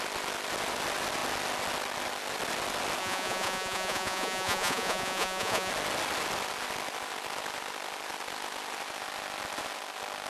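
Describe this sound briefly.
Electric RC plane's motor and propeller running steadily in flight, heard through the onboard camera's microphone together with heavy wind rush.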